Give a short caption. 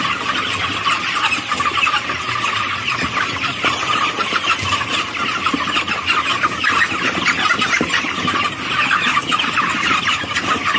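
A large flock of month-old broiler chickens calling all at once, a dense, unbroken chorus of high-pitched cheeps.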